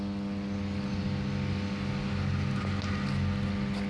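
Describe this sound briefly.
Oil-cooled substation power transformer humming steadily.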